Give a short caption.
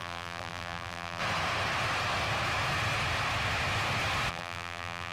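Antonov An-124-100M's four D-18T turbofan engines during the landing rollout: a loud, steady jet roar with a faint high whine drifting over it.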